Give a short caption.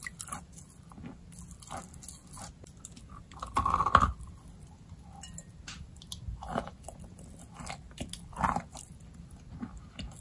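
Biting and chewing a large lump of wet white chalk: irregular crunches and soft chewing.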